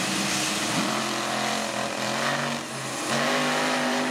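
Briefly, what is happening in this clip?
Modified pulling tractors' engines running at full power, dragging the weight sled down the track.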